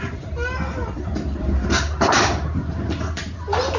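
A young child's voice making short sounds, with a loud, brief noise a little past two seconds in and another near the end.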